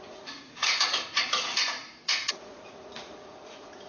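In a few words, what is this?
clicks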